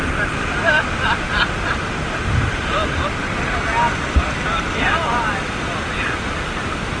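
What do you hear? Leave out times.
Fast-flowing whitewater river rushing steadily around an inflatable raft, with wind rumble on the microphone. Faint voices come through now and then.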